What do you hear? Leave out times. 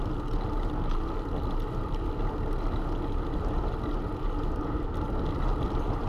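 Steady rumble of wind buffeting and tyre noise on a camera microphone mounted on a moving bicycle, loud and unbroken.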